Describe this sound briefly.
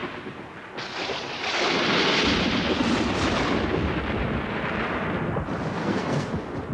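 Thunder.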